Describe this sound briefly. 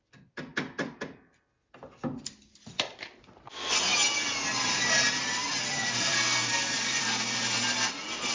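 Craftsman portable table saw ripping a weathered reclaimed board lengthwise into baseboard stock.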